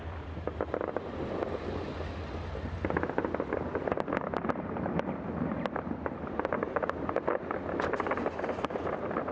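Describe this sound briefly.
Fireworks display.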